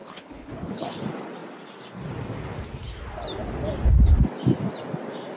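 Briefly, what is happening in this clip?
Small birds chirping repeatedly in short, high calls.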